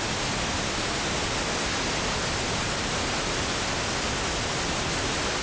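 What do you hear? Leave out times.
Loud, steady white-noise static hiss.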